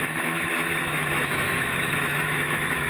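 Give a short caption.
Quadcopter's electric motors and propellers whining steadily in flight, the pitch wavering briefly now and then.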